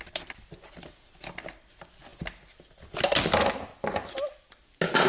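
Handling noise of a chainsaw and its guide bar being moved on a wooden workbench: faint clicks, then two louder scraping, rustling bursts about three and five seconds in.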